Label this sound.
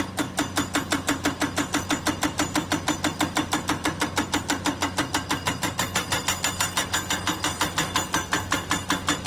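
hydraulic breaker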